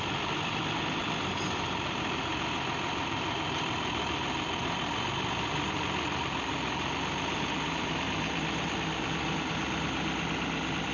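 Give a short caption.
Hino FM 260 TI truck's diesel engine running steadily at idle.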